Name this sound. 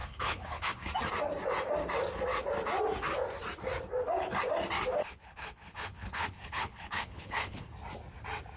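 dog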